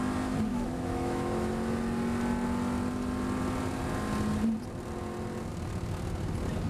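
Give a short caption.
Ferrari F430's V8 engine heard from inside the cabin, accelerating hard through the gears.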